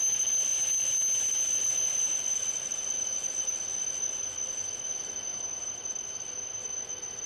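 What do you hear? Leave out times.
E6 series Shinkansen train pulling slowly into the platform, with a steady high-pitched squeal and a lower motor whine that falls in pitch as it slows.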